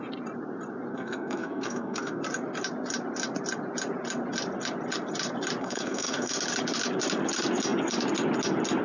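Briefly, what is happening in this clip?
King of Fans PC52 ceiling fan spinning up to high speed, with a steady rush of motor and blade noise. Over it, the pull chains clack rapidly against the glass light globe.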